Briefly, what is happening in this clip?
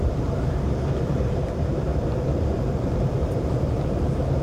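Steady cabin noise of a jet airliner descending on its landing approach: engine and airflow rumble heard from inside the cabin, with a low hum.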